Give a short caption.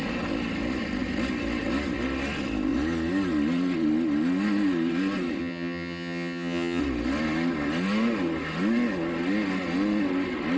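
2021 Kawasaki KX250X's single-cylinder four-stroke engine being ridden, revving up and down over and over.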